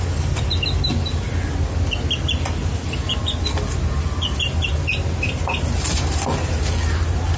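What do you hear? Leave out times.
Parakeet chicks giving faint, short, high chirps in little clusters of two or three, over a steady low hum, with a few soft clicks.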